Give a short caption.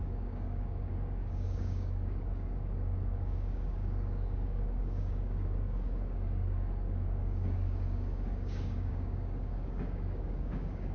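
NJ Transit passenger train cars rolling slowly past the platform with a steady low rumble, and a few brief high-pitched wheel squeals.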